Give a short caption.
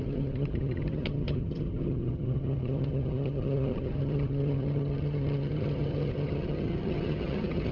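Mazda NC Miata's four-cylinder engine at speed on a race track, heard from inside the cabin.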